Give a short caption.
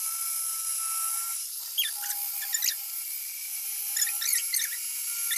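Lanmax electric round-knife fabric cutting machine running with a steady high whine as its spinning circular blade cuts through layered fabric.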